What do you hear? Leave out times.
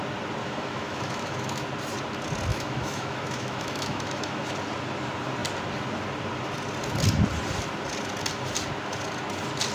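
Scissors snipping slits into a sheet of craft paper, short crisp cuts at irregular intervals, over a steady background hum.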